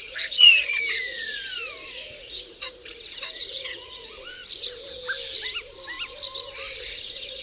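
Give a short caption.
Common starlings calling: a dense, continuous chatter of clicks, rattles and squeaks from several birds, with drawn-out falling whistles now and then.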